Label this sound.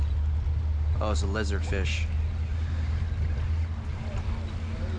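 boat engine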